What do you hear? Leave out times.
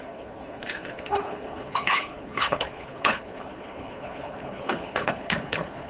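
Wire whisk clinking and tapping against a stainless steel mixing bowl of thick chocolate batter, in irregular knocks, some with a brief metallic ring.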